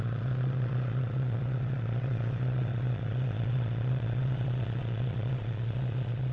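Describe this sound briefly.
Diesel engine of a large articulated farm tractor running steadily with a deep, even hum.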